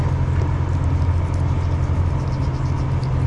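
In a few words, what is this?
mechanical hum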